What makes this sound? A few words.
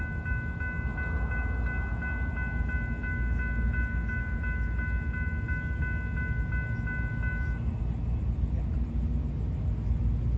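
crossing bell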